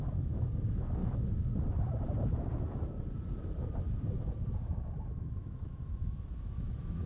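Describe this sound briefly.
Airflow buffeting the microphone of a camera mounted on a hang glider in flight: a loud, uneven rushing rumble, with a thin steady whistle underneath that drifts slightly in pitch.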